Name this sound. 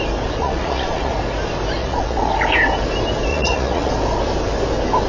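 animal calls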